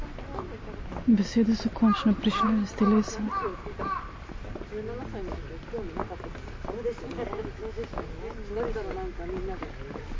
hase-dera, path, kamakura, japan - full moon rises above kamakura sea